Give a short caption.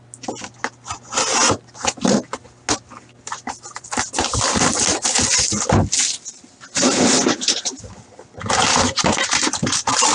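A wrapped Masterpieces hockey card box being torn open and its foil card packs handled and ripped open: irregular bursts of tearing and crinkling with short pauses between them.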